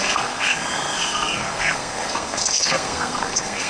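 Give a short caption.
Starlings calling.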